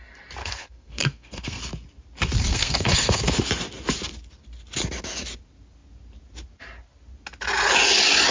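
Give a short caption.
A home-made straight razor blade slicing into a sheet of paper, in three separate bouts of cutting: a test of the edge's sharpness.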